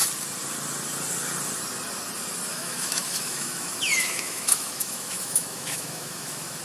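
Several sharp crunches and clicks of a macaque biting and chewing fruit, over steady outdoor background noise. A little under four seconds in comes one short, high chirp that falls in pitch.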